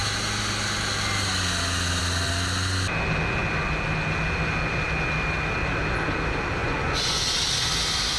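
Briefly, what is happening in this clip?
Steady engine noise from heavy construction machinery and road traffic.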